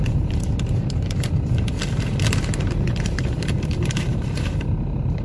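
Wind buffeting the microphone: a steady low rumble with scattered crackles.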